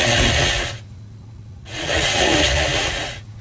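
Nissan X-Trail's factory FM radio switching between preset stations, playing two bursts of hiss-like radio noise about a second long each. A brief muted gap falls between them as it changes station.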